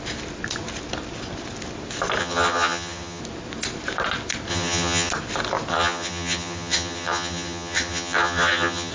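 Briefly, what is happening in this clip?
Walnut halves broken into small pieces by gloved hands in a tray: irregular crackles and snaps of the nut meat, with pieces rustling against the tray.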